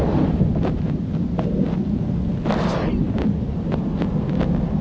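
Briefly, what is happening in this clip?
Footsteps on an old wooden floor: scattered light knocks and a couple of short scuffs, over a steady low rumble on the microphone.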